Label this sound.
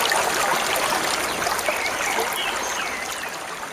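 stream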